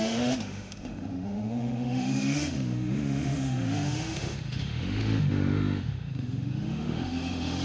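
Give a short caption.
KTM enduro motorcycle engine revving up and down over and over as the bike is ridden hard around a tight dirt course.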